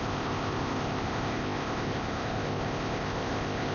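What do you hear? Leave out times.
Single-engine light aircraft's piston engine and propeller droning steadily, heard inside the cockpit with airflow noise, at reduced power on approach to landing.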